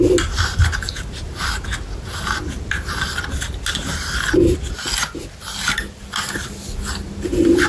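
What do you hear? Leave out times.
Slicker brush raking through a Yorkshire terrier's long coat in faint, short, irregular scratchy strokes.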